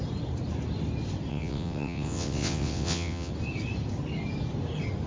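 Steady low ambient rumble with several faint, short bird chirps. About two seconds in, a brief burst of rustling and knocking as a red-tailed hawk arrives on a log.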